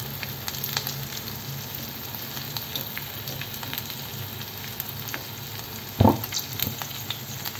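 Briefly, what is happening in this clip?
Marinated chicken skewers sizzling on a ridged grill pan, a steady crackle and spit over a low hum.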